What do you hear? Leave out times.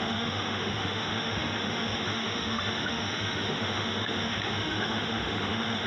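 Samosas deep-frying in hot oil in a kadhai: a steady sizzle and bubbling with small scattered crackles, over a steady low hum. The samosas are fried golden and ready to be lifted out.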